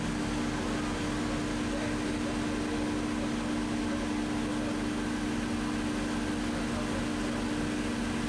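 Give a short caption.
ZiU-683B articulated trolleybus running, with a steady electrical hum of two low tones over the rolling noise.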